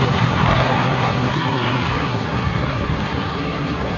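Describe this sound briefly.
Piston-engined light aircraft taxiing, engine and propeller running low and steady near idle.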